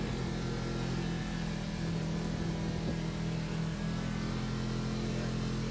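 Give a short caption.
Engine of a Kawasaki side-by-side UTV running steadily under way on a dirt track, its pitch shifting a little as the throttle changes, heard from inside the open cab.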